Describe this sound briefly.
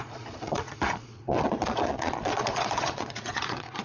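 Thin clear plastic packaging tray being handled.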